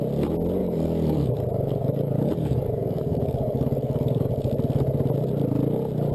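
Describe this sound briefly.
Off-road trail motorcycle engines running and revving, rising in pitch several times as the throttle is opened, over a constant low rumble.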